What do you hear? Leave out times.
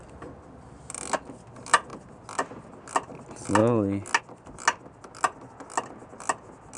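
Headlight aiming adjuster on a 2005 Toyota Camry being turned with an 8 mm ratcheting wrench.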